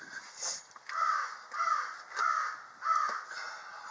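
A crow cawing four times in an even rhythm, about two-thirds of a second apart.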